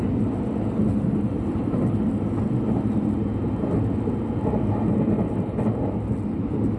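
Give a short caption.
Thunderbird limited express electric train running, heard from inside the carriage: a steady rumble of wheels and running gear, with a few clicks along the way.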